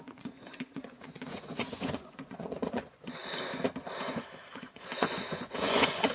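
Close handling noise: a fleece sleeve rubbing against the microphone, and a scatter of small clicks as hands work the spade connectors on a 12 V fridge compressor's control wiring. A faint steady hum sounds under it for the first three seconds or so, then stops.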